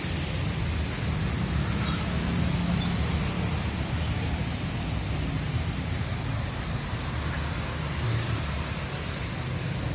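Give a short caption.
Steady roadside traffic noise: motorbikes and cars passing on a wet road, with a continuous low rumble and hiss.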